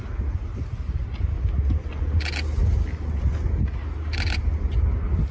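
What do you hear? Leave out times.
Nagano Electric Railway 3500 series electric train rolling slowly across the depot yard's points.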